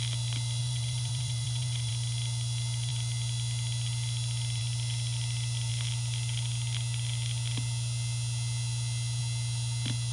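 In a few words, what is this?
hard drive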